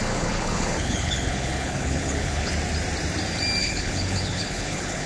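Floodwater rushing over a submerged low-lying bridge, a steady wash that drops to a quieter river sound about half a second in. A bird calls a quick run of high chirps around the middle.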